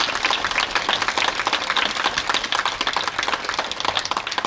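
Audience applauding, a dense patter of clapping that dies away near the end.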